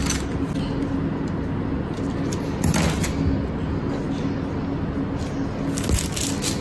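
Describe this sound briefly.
Metal spoon scraping and clinking against a ceramic bowl while batter is scooped into a plastic ziplock bag. The bag crinkles in bursts.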